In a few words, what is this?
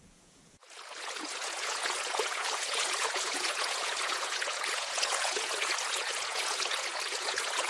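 river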